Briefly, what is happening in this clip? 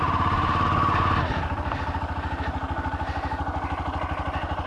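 Royal Enfield Himalayan's single-cylinder engine running with a regular exhaust beat.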